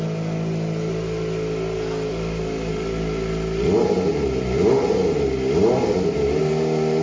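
Kawasaki ZX-25R's 250 cc inline-four running through a Pro Speed aftermarket exhaust: holding steady, then blipped up and down several times in quick succession about four seconds in, settling, and rising again near the end.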